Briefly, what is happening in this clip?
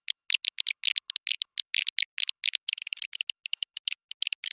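Swiftlet call track, a recording of swiftlet twittering played to lure swiftlets into a nest house.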